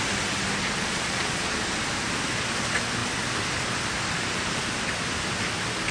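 Steady, even outdoor hiss with a couple of faint ticks.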